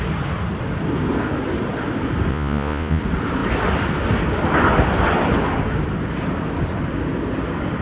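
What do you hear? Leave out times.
Jet engine noise from a Southwest Boeing 737 on the airfield.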